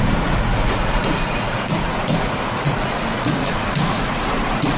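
Marker pen writing on a board: a run of short, sharp, irregular clicks and taps as the tip strikes the surface stroke by stroke, starting about a second in.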